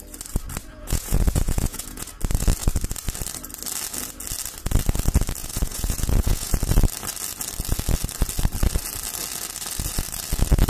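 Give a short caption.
Gasless flux-core MIG welding arc from an Awelco Mig One whose output has been converted to DC electrode negative, crackling steadily as a bead is laid on a steel strip.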